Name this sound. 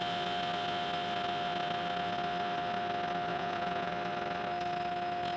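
metal lathe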